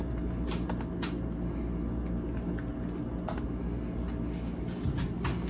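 Typing on an Alienware M17 R2 laptop keyboard: irregular, fairly sparse key clicks.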